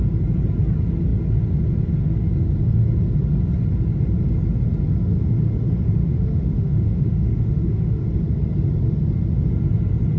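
Steady low rumble of an airliner's jet engines and rushing air heard inside the cabin on final approach, with a faint steady whine above it.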